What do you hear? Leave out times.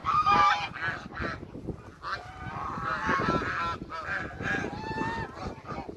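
African geese honking.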